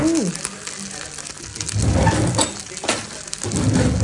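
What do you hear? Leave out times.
A glass roasting dish being handled on a wooden board.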